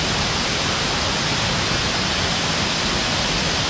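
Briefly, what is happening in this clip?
Waterfall: a loud, steady rush of falling water. Its tone shifts abruptly a few times.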